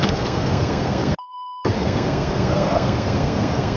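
Steady wind noise rumbling on the microphone. About one and a half seconds in, the sound cuts out and a steady beep about half a second long is dubbed in, like a censor bleep.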